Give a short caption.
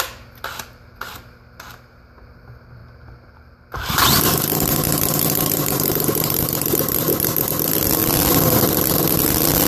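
A handbuilt miniature 90-degree V4 model engine starting: a few brief knocks.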